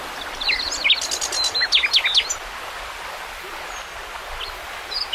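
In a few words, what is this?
birds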